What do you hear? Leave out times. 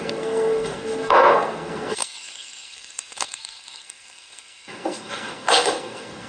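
Hyperbeam bicycle headlight and its plastic handlebar clamp being handled and refitted, clicking and knocking against the handlebar.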